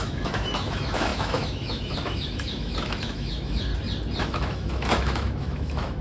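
Potato-chip packets rustling and crinkling, with a few sharper crackles. In the middle comes a quick run of short falling chirps, about five a second.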